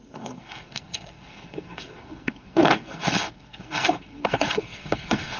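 Yellow plastic lid being pressed and twisted onto a plastic jar: a sharp knock about two and a half seconds in, then a run of plastic clicks and short rustles.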